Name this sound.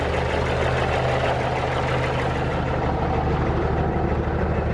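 diesel engine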